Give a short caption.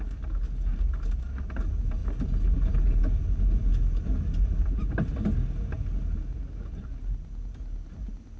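A 4x4's engine rumbling as it crawls up a steep rocky trail, with frequent sharp clanks and rattles from the body and from rocks under the tyres.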